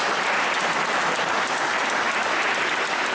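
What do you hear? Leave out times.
Audience applauding: clapping that starts suddenly and holds steady.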